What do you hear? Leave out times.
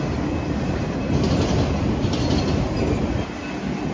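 Loaded freight flatcars rolling past close by: a steady rumble of steel wheels on rail.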